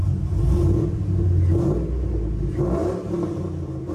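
The 2006 GMC Sierra's cammed 5.3-litre V8, breathing through long-tube headers, running just after being started. It is a loud, steady rumble with a few brief swells.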